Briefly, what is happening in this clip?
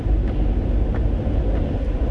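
Steady road and engine noise of a car driving on wet pavement, heard from inside the cabin.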